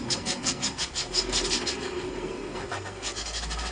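Promarker alcohol marker nib scratching back and forth on paper in quick short strokes, several a second, while filling in a red area. The strokes thin out after about two seconds and pick up again in a short flurry near the end.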